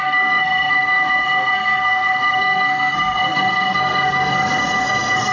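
Dutch level-crossing warning bell ringing steadily while the barriers close. From about four seconds in, the hiss of a car's tyres on the wet road rises under it.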